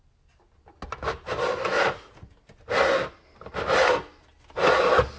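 A 3-inch metal vent pipe being pushed out through a metal wall thimble, scraping and rubbing in a series of short pushes starting about half a second in.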